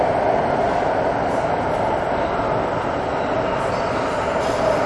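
Santiago Metro Line 6 AS-14 (Alstom Metropolis) train running at speed through a tunnel: steady rolling noise of wheels on rail with a steady hum.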